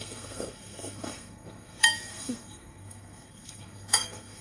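Metal fork clinking against a ceramic noodle bowl about two seconds in, with a short ring, amid other soft clicks of eating utensils, a sharper one near the end.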